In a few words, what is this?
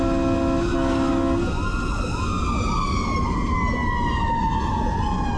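fire engine siren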